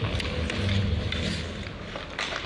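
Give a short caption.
Ice hockey play up close: skate blades scraping the ice and a run of sharp clacks of sticks and puck during a battle for the puck along the boards.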